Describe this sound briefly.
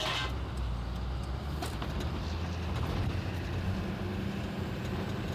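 2005 Chevy Kodiak C4500 ambulance truck driving, a steady low engine and road rumble.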